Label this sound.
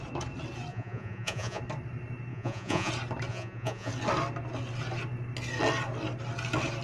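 stirring ladle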